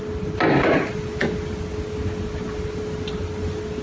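A few sharp clicks and knocks at a lectern. Two come close together a little over half a second in, a lighter one follows shortly after, and a faint one comes near the end, as the presentation slide is advanced. A steady faint hum runs underneath.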